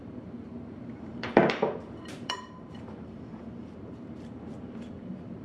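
A glass pitcher of ice water and a metal measuring spoon set down on the counter: a loud clunk with rattle about a second in, then two sharp metallic clinks, the second ringing briefly. After that, faint light clicks of a fork working crumbly pie dough in a glass bowl.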